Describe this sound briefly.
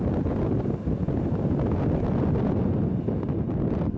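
Rhaetian Railway Bernina line electric train heard from on board as it moves off.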